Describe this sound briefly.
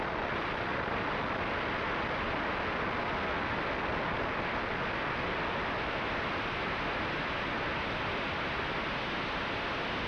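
Steady rushing wind noise over the onboard camera's microphone of a fast-flying RC plane, with a faint steady tone underneath.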